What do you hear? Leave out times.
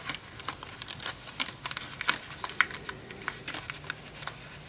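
Paper and a chipboard shape sheet handled by hand: light rustling with a scatter of small clicks and crackles as the pieces are pressed and worked loose.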